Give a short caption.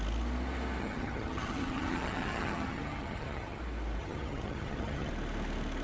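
Exhaust of a Volvo 740's B230K 2.3-litre carburetted four-cylinder, run without a catalytic converter and heard at the tailpipe.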